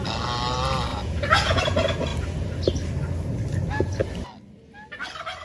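Domestic fowl calling repeatedly, the first call long and wavering, over a steady rushing background that cuts off suddenly about four seconds in.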